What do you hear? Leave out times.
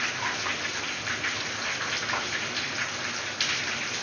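Steady rain falling: an even hiss of many small drops, with scattered sharper drop ticks throughout.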